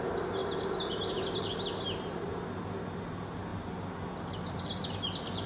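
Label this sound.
chirping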